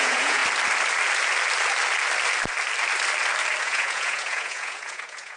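Audience applauding, with one sharp knock about two seconds in; the applause fades away toward the end.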